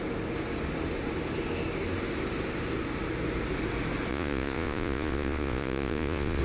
South Henan Road, Shanghai - Large truck
Large truck tires are changed, Traffic Sound, Binaural recording, Zoom H6+ Soundman OKM II